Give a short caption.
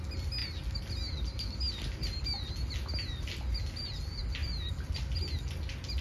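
Light rain dripping and pattering in scattered small ticks.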